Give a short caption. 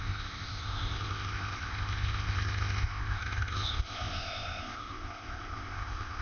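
Go-kart engine heard on board while driving, its pitch rising and falling again and again as the throttle opens and closes through the corners, over a heavy low rumble.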